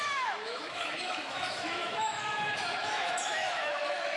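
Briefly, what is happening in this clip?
Spectators shouting and cheering in an echoing school gymnasium, with a basketball bouncing on the hardwood floor.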